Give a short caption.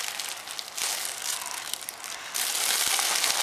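Helium rushing out of the neck of a balloon held to the mouth as it is inhaled, with the crinkle of the balloon being squeezed in the hand. The rush comes in about four long stretches with brief breaks between.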